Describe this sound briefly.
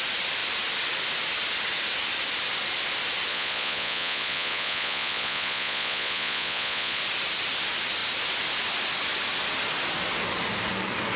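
Hybrid rocket motor hot fire.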